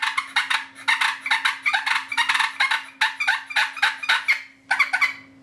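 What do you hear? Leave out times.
Wooden push-button turkey call worked in long runs of quick purring, clucking notes imitating a turkey's fighting purr.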